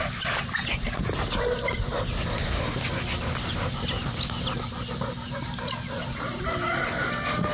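A flock of chickens foraging and clucking softly, with scattered short calls.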